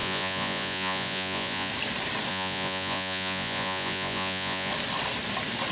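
Heavy rain falling steadily: an even hiss with scattered drop ticks.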